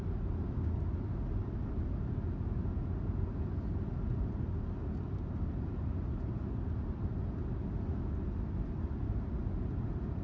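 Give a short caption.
Car driving along a road: a steady, deep rumble of road and tyre noise.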